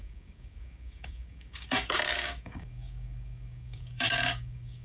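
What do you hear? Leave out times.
Side cutters snipping plastic model-kit parts off the sprue, and small plastic parts clicking as they are handled.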